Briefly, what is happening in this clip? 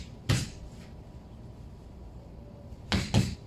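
Gloved punches landing on a hanging rubber tyre used as a punching bag.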